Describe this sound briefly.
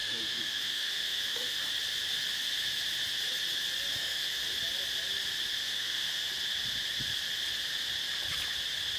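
A steady insect chorus, a shrill drone held on two high pitches without a break.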